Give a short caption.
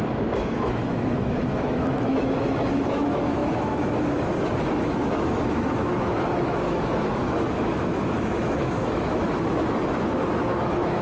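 A 103 series electric train running close by: its motors hum, rising in pitch, under a loud rumble of wheels clacking over rail joints.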